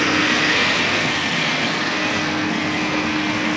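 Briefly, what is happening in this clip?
Heavy diesel engines of the Gradall excavator truck and the tractor running loudly with a steady drone.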